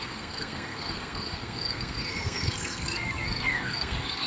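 A cricket chirping steadily, about two chirps a second, with a bird's short whistles and slurs joining about halfway through and growing louder near the end.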